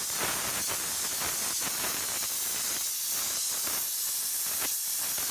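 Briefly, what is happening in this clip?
McCulloch MC1275 steam cleaner jetting steam through its brush tip along a tile grout joint: a loud, steady hiss with an irregular rough scrubbing crackle, loosening the grime in the grout.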